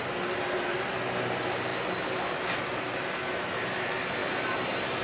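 A machine running steadily, a rushing noise with a faint hum that holds the same level throughout.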